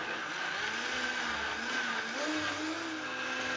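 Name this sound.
blender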